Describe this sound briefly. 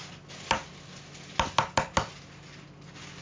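Hands handling and opening toy packaging.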